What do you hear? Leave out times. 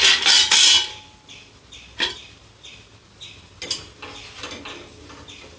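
White plastic cooking spoon knocking and scraping against a frying pan and mixing bowl.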